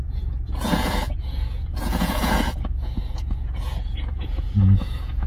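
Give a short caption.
Slurping hot cup-of-udon instant noodles off chopsticks.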